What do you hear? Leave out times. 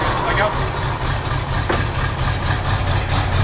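The Ford FE big-block V8 of a 1972 Ford C600 truck idling steadily on its freshly rebuilt Motorcraft 2100 two-barrel carburetor.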